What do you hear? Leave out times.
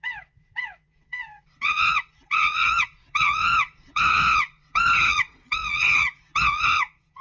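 Monkey calling.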